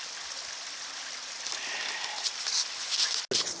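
Steady rushing hiss of a fast-flowing, flood-swollen river, with a few faint scattered clicks. It is cut off abruptly near the end, and a man's voice follows.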